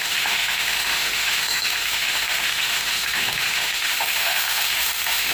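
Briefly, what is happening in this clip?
Chicken and pork belly pieces frying in hot oil: a steady sizzle with scattered crackles and pops.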